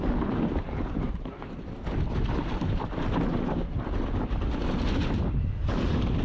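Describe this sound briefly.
Mountain bike riding fast down a dirt forest trail: wind buffeting the handlebar-view camera's microphone over the tyres rolling on dirt, with a constant rattle and knocking from the bike over bumps.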